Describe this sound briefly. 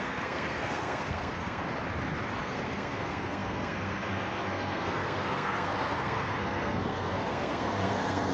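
Steady road traffic noise from cars and a bus passing on a multi-lane highway, with a low engine hum.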